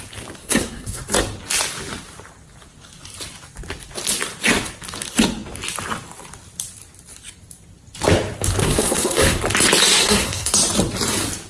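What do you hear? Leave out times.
Hands squeezing, folding and stretching a large lump of clay slime.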